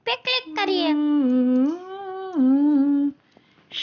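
A voice humming a short tune of a few held notes that step down, up and down again, after a couple of quick syllables. It stops about half a second before the end.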